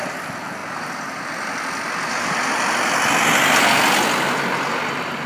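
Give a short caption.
A Holden ute driving past close by.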